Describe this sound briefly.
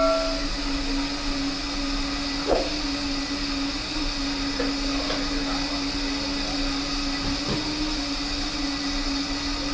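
LPG pump filling a 5 kg refillable gas bottle: a steady hum with a steady high whine as the gas flows.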